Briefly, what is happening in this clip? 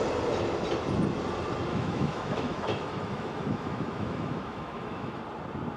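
Class 159 diesel multiple unit passing close by, its underfloor Cummins diesel engines drumming steadily with a high whine.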